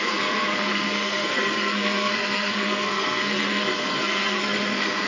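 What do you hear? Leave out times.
Steady machine hum with hiss, several fixed tones over an even noise, one low tone pulsing gently; it does not change at all.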